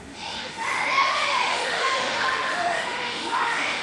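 A large crowd of schoolchildren talking and calling out all at once in a gymnasium, swelling about a second in.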